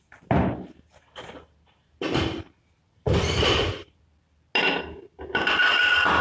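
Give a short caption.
Weight plates being loaded onto a barbell: a string of metal clanks and knocks as plates slide onto the sleeves and bump together.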